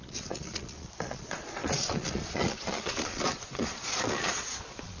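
Irregular light taps and knocks, about a dozen of them, from a cardboard template being pressed and shifted by hand against a plastic mud flap.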